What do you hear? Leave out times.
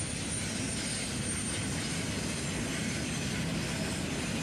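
Double-stack container freight train rolling past on a curve: a steady rumble and rush of wheels on rail.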